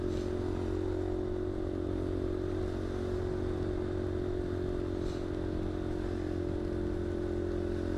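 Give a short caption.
Single-cylinder 160cc motorcycle engine running under way.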